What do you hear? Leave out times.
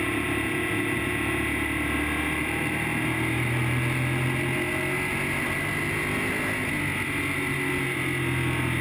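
Modified race car's V8 engine at racing speed, heard from inside the car over road and wind noise.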